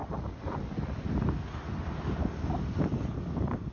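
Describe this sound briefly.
Loud wind buffeting the microphone on a moving motorbike, in irregular gusts, with road and engine noise underneath.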